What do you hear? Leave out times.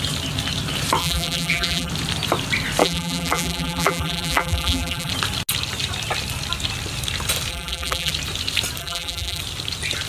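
Cleaver striking a wooden chopping board as pineapple is sliced.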